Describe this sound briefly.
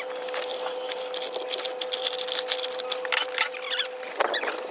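Handheld power tool's motor running steadily at one pitch, driving out the special star (Torx) bolts that hold a Tesla Model 3's battery pack, through a long extension, with metal clicking and rattling throughout.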